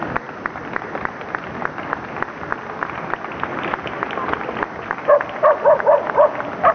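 Quick, regular ticking steps of handlers trotting their dogs around the ring, then a dog barking: a rapid string of about seven short, high barks starting about four and a half seconds in.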